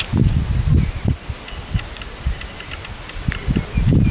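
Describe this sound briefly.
Low, irregular buffeting of wind on the microphone, with a faint, distant human scream.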